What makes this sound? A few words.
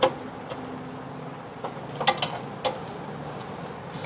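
screwdriver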